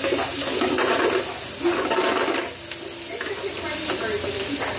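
Pork pieces sizzling in butter and oil in a frying pan while a wooden spatula stirs and scrapes them, with louder bursts of scraping about a second in and again just after two seconds.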